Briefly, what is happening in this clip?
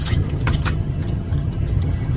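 Trading-card pack wrappers crinkling and tearing as packs are opened by hand.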